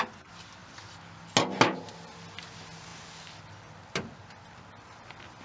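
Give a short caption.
A few knocks and clicks of hands working at the bottom of a radiator.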